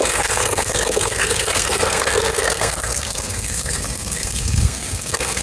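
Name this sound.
water tap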